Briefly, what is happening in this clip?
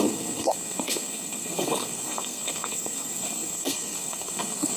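Sharp knocks and thuds as oil palm fruit bunches are speared with a hand spike and heaved into a pickup truck's bed.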